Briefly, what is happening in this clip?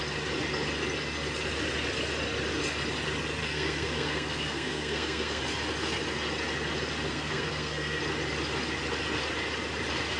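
Truck-mounted borewell drilling rig running steadily.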